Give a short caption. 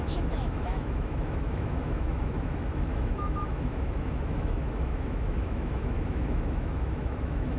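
Steady low rumble of road and engine noise inside a 1-ton refrigerated truck's cab at highway speed.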